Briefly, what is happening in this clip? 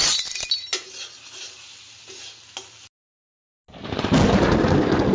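Tomato masala frying in hot oil in a wok, sizzling while a steel spatula stirs and scrapes the pan.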